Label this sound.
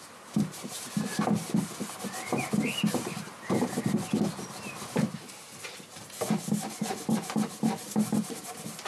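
cloth rubbing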